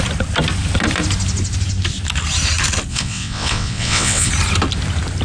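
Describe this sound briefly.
Scattered sharp clicks and knocks of fishing gear being handled against a plastic fishing kayak, over a steady low rumble.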